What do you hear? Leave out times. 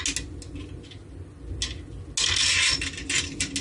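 Small metal Insta Hang pegs being handled and pushed into the plastic Insta Hang tool: short bursts of rubbing and rattling.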